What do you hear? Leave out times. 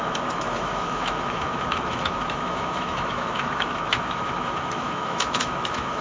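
Typing on a Micronics MANIC KM330 wireless slim keyboard.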